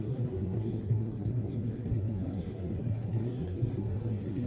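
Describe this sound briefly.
Steady low rumble of a vehicle in motion, with three brief knocks.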